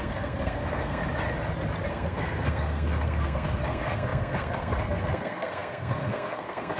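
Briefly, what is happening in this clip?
Steady outdoor traffic noise with a vehicle engine running.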